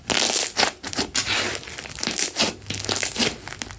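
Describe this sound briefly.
Pink slime being pressed and kneaded by hand under a balloon skin.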